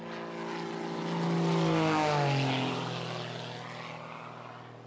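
Propeller airplane flying past: its engine drone swells to its loudest about one and a half seconds in, drops in pitch as it passes, then fades.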